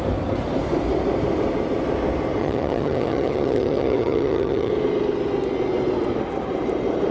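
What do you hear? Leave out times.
Radio-controlled scale model trucks driving, giving a steady motor and engine hum whose pitch rises and falls slightly.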